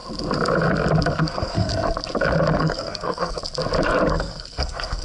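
Muffled underwater noise picked up by an action camera in its waterproof housing, rising and falling in several swells with scattered sharp clicks, as a freediver handles his speargun and its rubber bands near the lens.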